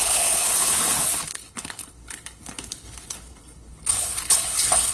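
Dry small shell pasta poured from a plastic bag into a glazed clay pot, a dense rattling rush that stops about one and a half seconds in. From about four seconds in, a metal spoon stirs the dry pasta in the pot, with sharp irregular clicks and scrapes against the clay.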